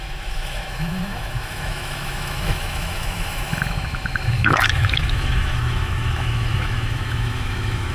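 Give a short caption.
Underwater sound picked up by a camera in the sea: a steady low rumble, broken several times by short, loud bursts of bubbling and sloshing water.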